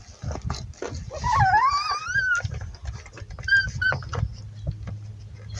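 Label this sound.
chewing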